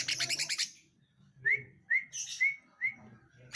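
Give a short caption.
A greater green leafbird (cucak ijo) singing loudly.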